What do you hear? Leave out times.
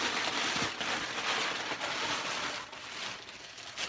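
Rustling and crinkling with irregular crackles: handling noise from a hand-held camera being moved and panned around.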